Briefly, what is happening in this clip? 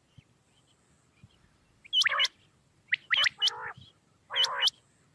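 Common quail calling: short, sharp notes that drop quickly in pitch, in quick clusters of two or three.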